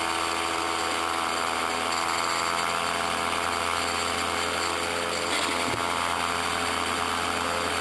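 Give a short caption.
Gyroplane engine and pusher propeller.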